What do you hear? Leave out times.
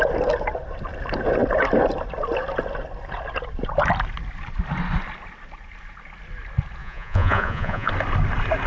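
Water splashing and sloshing irregularly as people wade through shallow lake water.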